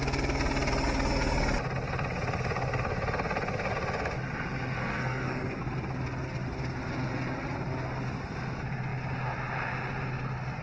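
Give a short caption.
Sea King-type twin-turbine helicopter hovering.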